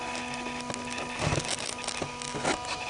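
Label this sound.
handling noise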